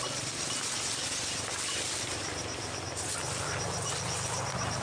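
Footsteps and the rustle of leaves and stalks as someone walks through a cassava and maize field, with scattered light crackles. A faint, steady high-pitched tone comes and goes behind it.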